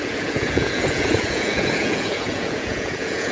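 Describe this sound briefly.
Intercity passenger coaches rolling past at low speed: a steady rumble of wheels on rail with scattered clicks.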